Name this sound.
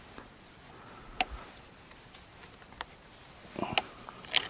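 wire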